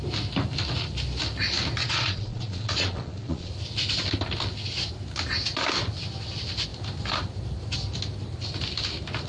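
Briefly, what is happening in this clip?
Hands crumbling and squeezing damp, gritty chunks in a plastic tub.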